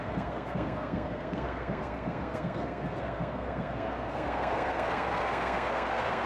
Estádio da Luz Benfica, Portugal - Stadium ambience Benfica - Vitória de Setubal
Soccer match between Sport Lisboa Benfica vs Vítória Futebol Clube
Benfica scores a goal in the final part (1'51'') of the sound.
Recorded from the press tribune
H6 Zoom recorder
XY stereo recording
Lisbon, Portugal, 4 May 2014, ~19:00